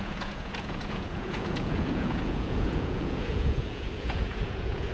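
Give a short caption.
Mountain bike descending a dirt forest trail: wind buffeting the camera microphone and tyres rolling over dirt.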